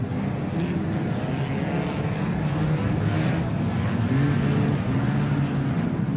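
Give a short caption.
A pack of 1500cc banger racing cars lapping the track, several engines at once revving up and down in overlapping rising and falling pitches over a constant haze of tyre and track noise.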